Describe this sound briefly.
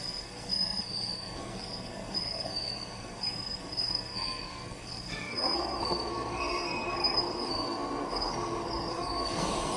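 Horizontal hydraulic milling machine running.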